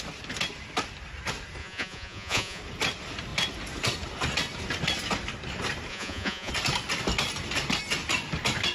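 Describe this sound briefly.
Steel wheels of passing passenger coaches and a caboose clacking over the rail joints.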